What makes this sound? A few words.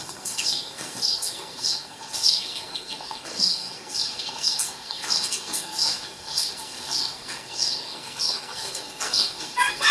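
chicken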